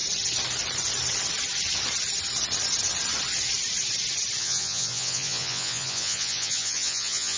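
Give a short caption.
Heavy-duty 1325 CNC wood router's spindle running with its bit cutting through a wooden sheet: a steady whine under a loud constant hiss.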